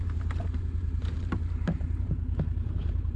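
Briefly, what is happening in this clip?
Side-by-side UTV engine running steadily.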